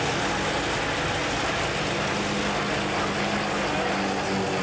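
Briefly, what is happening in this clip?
Propeller-driven aerobatic aircraft flying overhead in a two-ship display: a steady piston-engine drone over an even hiss.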